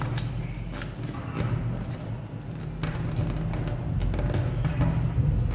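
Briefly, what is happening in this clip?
A paper dollar bill being folded and creased by fingertips: soft, irregular crinkles and rubs.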